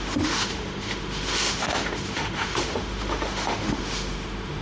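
A hardcover book being handled: a sharp knock about half a second in, then paper rustling and small taps.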